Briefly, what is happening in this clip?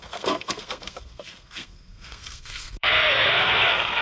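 Electric motor and gearbox of a Tamiya High-Lift F-350 scale crawler whining, the pitch rising and falling with the throttle.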